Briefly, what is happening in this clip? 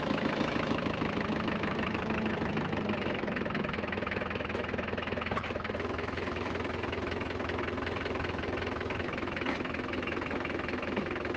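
McCormick D430 tractor's three-cylinder diesel engine idling steadily, with an even diesel knock.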